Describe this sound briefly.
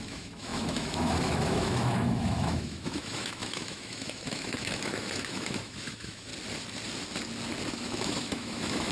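A large clear plastic trash bag rustling and crinkling as it is grabbed and shifted.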